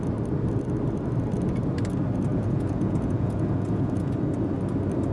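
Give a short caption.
Steady road and engine noise inside a moving car's cabin at cruising speed.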